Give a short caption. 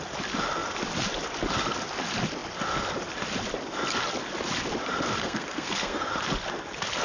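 Splashing and sloshing through shallow floodwater, with wind buffeting the microphone.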